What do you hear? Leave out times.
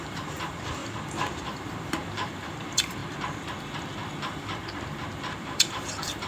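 Close-up eating sounds: chewing and wet mouth clicks and smacks from eating rice and curry by hand, many small irregular clicks with a few sharper smacks, over a faint steady hiss.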